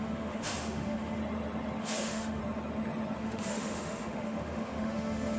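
Electric locomotive of a standing passenger train humming steadily. Three short hisses of compressed air come about a second and a half apart, typical of the air brakes being worked.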